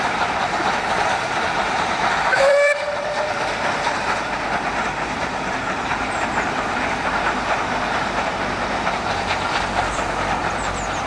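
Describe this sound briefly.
Steam locomotive under steam hauling a passenger train past, with a steady rush of exhaust and train running noise.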